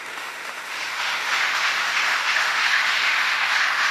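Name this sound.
audience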